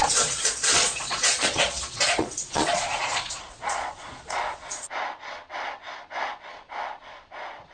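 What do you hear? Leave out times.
A man's loud, strained grunts and breaths.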